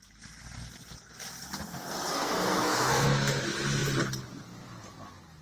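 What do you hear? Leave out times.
Suzuki Vitara off-roader driving through mud ruts and puddles.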